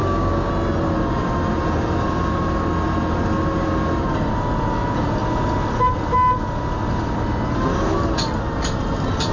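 Sherp amphibious ATV's diesel engine running steadily under way, a deep rumble with a steady whine on top. A few light clicks come near the end.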